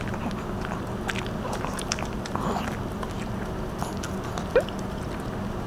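Small dogs eating dog pizza: chewing and licking, with scattered small clicks of teeth and plates and one sharper click about four and a half seconds in.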